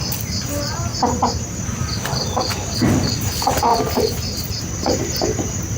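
Aseel chickens clucking quietly in short, scattered calls, a few clustered together about a second in and again around the middle. A steady, evenly pulsed cricket chirp runs underneath.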